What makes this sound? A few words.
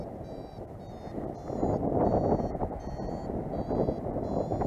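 variometer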